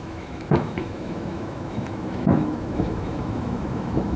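Wooden rolling pin rolling out thin rice-flour dough on a plastic-wrapped plate, giving two sharp knocks, about a second in and near the middle, and a couple of fainter taps.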